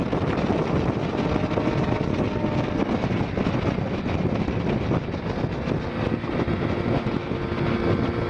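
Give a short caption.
2006 Triumph Daytona 675's three-cylinder engine at racing speed, its pitch climbing hard through the revs several times and dropping off between, with heavy wind rush on the bike-mounted microphone.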